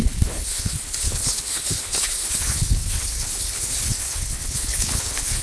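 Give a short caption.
Young heifers moving about in a straw-covered pen, their shuffling and scuffing heard as irregular low rumbles and short knocks.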